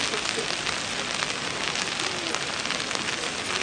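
Steady rain falling: an even hiss made up of many small, quick drop hits.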